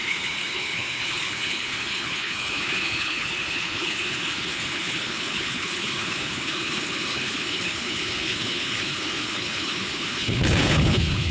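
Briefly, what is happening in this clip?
Jet dragster's turbine whining.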